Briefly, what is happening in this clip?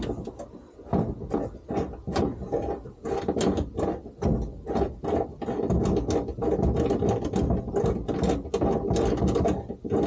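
Hand riv-nut setting tool being worked to set riv nuts into a pickup bed.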